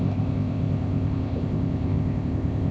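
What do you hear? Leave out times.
Heavy machinery's diesel engine running steadily, a constant low drone with a few light knocks.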